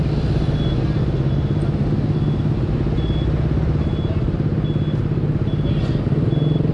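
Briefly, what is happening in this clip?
Steady hum of a motorbike engine and surrounding street traffic heard from the rider's seat.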